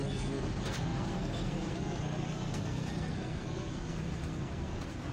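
Steady low rumble of road traffic, with a couple of short light clicks, one about a second in and one near the end.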